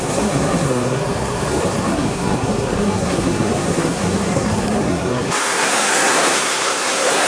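Strong wind buffeting the microphone, a low rumble that cuts off abruptly about five seconds in and gives way to a higher, hissing rush of wind.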